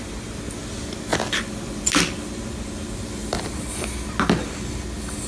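A few short, sharp clicks and taps, the loudest about one and a half seconds in, as plastic mascara tubes are set down on a hard floor. A soft rustle of handling comes near the end.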